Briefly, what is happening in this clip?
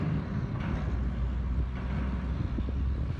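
Heavy diesel trucks passing at low speed, engines running loud and pulling away.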